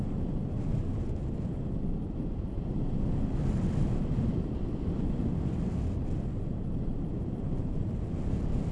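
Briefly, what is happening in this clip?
Wind buffeting the microphone of a camera carried on a paraglider in flight.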